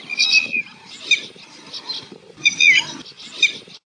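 Red-wattled lapwing calling: about four bursts of high-pitched repeated calls spaced roughly a second apart.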